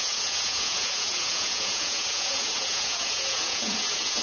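Onion-and-spice masala, loosened with a spoonful or two of water, sizzling in a steel pan: a steady, soft hiss.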